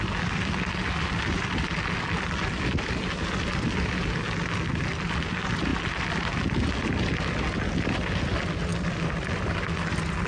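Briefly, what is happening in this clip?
Bicycle tyres rolling over a rough forest track: a steady crackling hiss with scattered sharp ticks over a low rumble.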